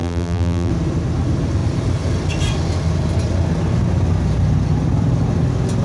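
Steady low engine rumble of road traffic, swelling louder near the end, with a brief click about two and a half seconds in.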